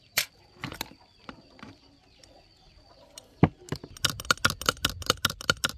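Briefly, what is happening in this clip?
Metal clicks, clinks and taps of hand tools and steel parts as a 4102 high-pressure pump is taken apart.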